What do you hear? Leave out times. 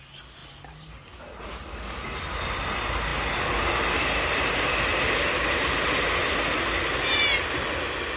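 Domestic cat meowing several times, each a short cry falling in pitch.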